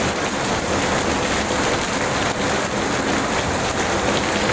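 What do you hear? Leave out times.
Heavy rain falling steadily, a dense even hiss, with runoff streaming off the roof eaves.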